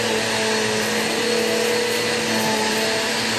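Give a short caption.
Bissell PowerForce Helix 1700 bagless upright vacuum with its 8-amp motor running steadily, giving an even whine over the rush of airflow as it is pushed back and forth across the floor.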